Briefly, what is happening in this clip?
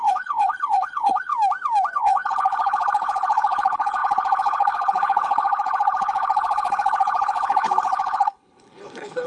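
Police car siren: a falling wail.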